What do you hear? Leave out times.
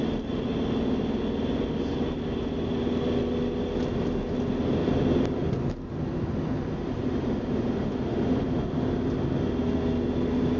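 Car engine and road noise heard from inside the cabin while driving up a mountain road.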